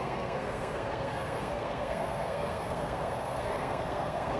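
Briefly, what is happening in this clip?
Washington Metro (WMATA) subway train running between stations, heard from inside the car: a steady, loud rumble of wheels and running gear on the rails.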